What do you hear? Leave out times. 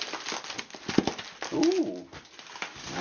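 Plastic air-column packaging and bubble wrap crinkling and rustling as a laptop is handled and pulled out of it.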